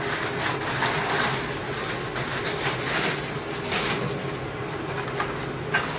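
Aluminium foil crinkling and rustling in irregular crackles as it is peeled back off a baking tray.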